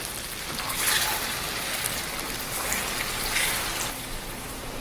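Hot caramel sizzling and bubbling with a steady hiss as heavy cream is stirred into it with a silicone spatula, the stage where cream turns caramel into caramel sauce.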